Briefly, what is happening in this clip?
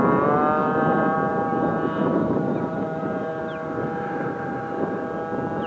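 Model airplane's .61 ABC glow (nitro) engine at full throttle on the takeoff run.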